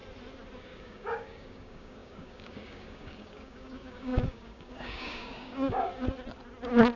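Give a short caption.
Honeybees buzzing steadily around an opened hive, with a few sharp knocks breaking in.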